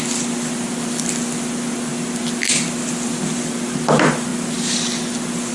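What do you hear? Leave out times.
Hand wire cutters snipping through plastic wrapping on an extension cord splice.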